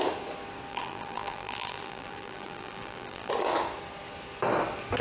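Salt rattling out of a glass shaker jar into a wok: several short bursts of quick clicking as the jar is shaken, the last two near the end the loudest.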